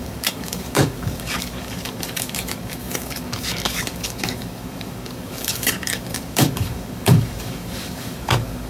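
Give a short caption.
Trading cards being handled: scattered faint clicks, taps and short rustles of cards, plastic sleeves and pack wrapping, over a faint steady low hum.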